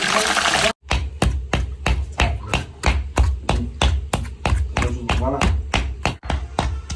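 Chicken sizzling in hot oil for about a second. Then raw chicken is chopped by hand with a knife on a wooden board while chicken is pounded with a wooden pestle in a stone mortar, a rapid string of sharp strikes at about four to five a second.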